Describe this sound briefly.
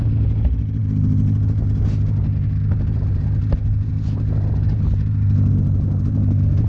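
Snowmobile engine running under load through deep snow.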